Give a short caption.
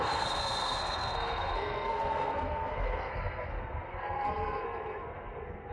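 A handball bouncing repeatedly on an indoor court floor, among players' voices.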